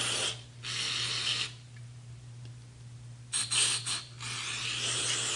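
Aerosol can of non-chlorinated brake parts cleaner sprayed through its straw onto an AR-15 bolt, hissing in bursts to flush off loosened carbon and solvent. It gives two sprays of about a second each, then after a pause of about two seconds a couple of short spurts and a final longer spray.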